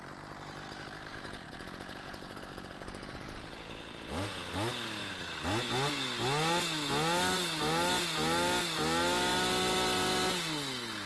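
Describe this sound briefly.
Small two-stroke brush cutter engine started with a few pulls of its assisted recoil starter.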